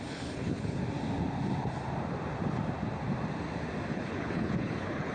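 Wind buffeting the microphone: a steady, fairly loud low rumble that flickers unevenly.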